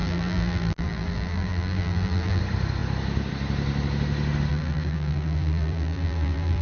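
Scania 113 truck's straight-six diesel engine running steadily under way, heard inside the cab as a loud low drone that shifts slightly in pitch partway through. The sound cuts out for an instant about a second in.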